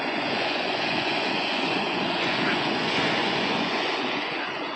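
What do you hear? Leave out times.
Sea surf breaking and washing on the shore in a steady rush.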